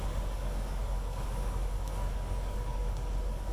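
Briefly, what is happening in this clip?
Steady low rumble of a vehicle's engine and road noise heard from inside the cab while cruising at highway speed, with a faint steady whine above it.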